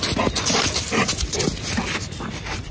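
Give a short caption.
Golden retriever mix panting quickly up close.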